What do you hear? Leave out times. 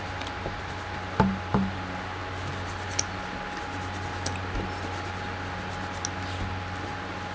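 Gloved hands rubbing a small circuit board with a cloth towel to wipe off paint thinner.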